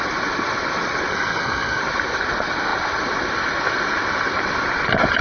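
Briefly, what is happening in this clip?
Shallow Cane River running over rocks and gravel in a steady rush.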